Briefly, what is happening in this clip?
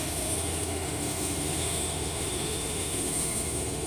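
Brush cutter engine running at high speed while its metal blade cuts grass, with a steady high whine over the engine note and a pitch that wavers slightly as the load changes.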